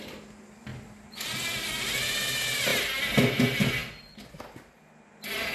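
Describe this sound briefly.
Cordless drill/driver driving screws through a metal channel into a plastic wall panel.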